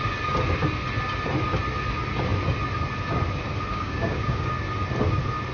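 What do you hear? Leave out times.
A moving escalator running.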